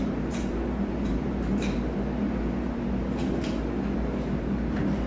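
A 30-inch Westinghouse Petite hugger ceiling fan running on medium speed: a steady motor hum with air rushing off the blades, broken by a few scattered short clicks.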